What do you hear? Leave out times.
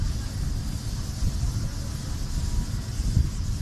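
Paint spray gun hissing steadily as it sprays silicone antifouling paint onto a ship's hull, over a constant low rumble.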